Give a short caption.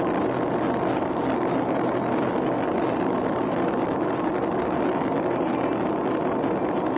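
Steady cabin noise of a Suzuki Alto (HA36S) cruising at expressway speed.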